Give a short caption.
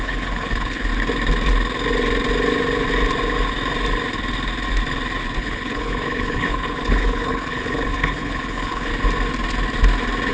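KTM 690 single-cylinder motorcycle engine running steadily under load on a steep, rocky climb, with a few short knocks. Wind buffets the helmet-mounted microphone with an uneven low rumble.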